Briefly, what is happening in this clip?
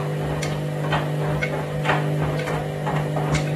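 Candy Grand'O Vita washing machine tumbling a load: a click.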